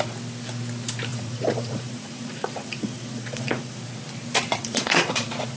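Mouth and swallowing noises of someone drinking a smoothie from a plastic bottle, with small clicks of the bottle being handled. A short cluster of sharper, louder mouth sounds comes about four and a half seconds in.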